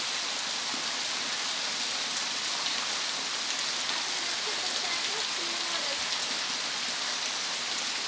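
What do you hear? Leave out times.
Heavy downpour falling steadily on leaves and a waterlogged concrete yard: an even, unbroken hiss of rain.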